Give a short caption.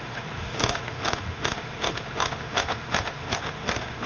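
Screwdriver backing out the dome screws of a Whelen L32 LED beacon.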